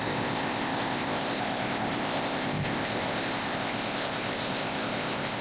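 Steady rain falling, a faint even hiss that fades out near the end.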